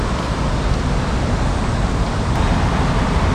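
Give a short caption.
Outdoor city ambience: a steady low rumble of traffic with faint voices and a few sharp clicks.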